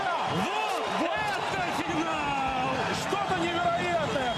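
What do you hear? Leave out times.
A large arena crowd cheering and shouting after a knockout, with many voices overlapping in a continuous din and scattered sharp clicks.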